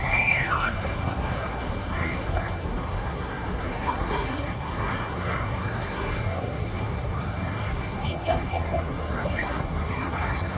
Warm day, children running and shouting, their feet hitting the water mirror.
[Tech.info]
Recorder : Tascam DR 40
Microphone : internal (stereo)
Edited on : REAPER 4.611
13 April 2014, ~16:00